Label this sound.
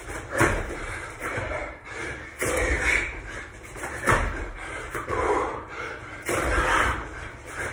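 burpees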